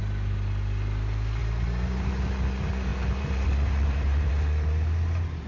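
Rock-crawler buggy's engine running under load as the buggy crawls over boulders. The engine note steps up about two seconds in and dips briefly near the end.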